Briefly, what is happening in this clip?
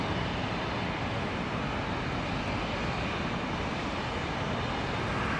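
Jet engines of taxiing twin-jet airliners, among them a Boeing 737-700 BBJ, running at low taxi power.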